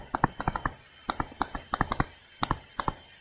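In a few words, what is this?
stylus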